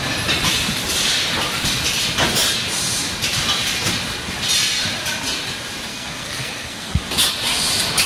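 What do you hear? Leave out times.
Packaging line running: a servo cross-web labeller and its conveyor, with a steady hiss and many irregular clicks and clacks.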